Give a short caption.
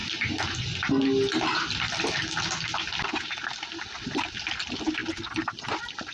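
Hot oil sizzling and crackling in a wok as fried potato and pointed gourd pieces are lifted out with a slotted spoon, with scattered light clicks of the spoon against the pan.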